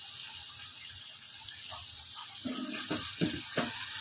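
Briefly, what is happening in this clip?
Mutton masala sizzling in an open aluminium pressure cooker on a gas flame: a steady hiss of oil and gravy frying.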